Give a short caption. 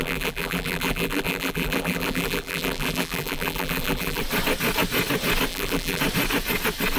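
The small folding saw blade of a Mikov Stovka 100-NH-7A pocket knife sawing back and forth through a green branch in quick, steady strokes.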